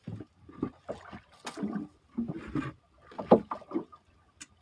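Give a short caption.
Water sloshing and splashing against the side of a small boat in irregular bursts, with a few light knocks.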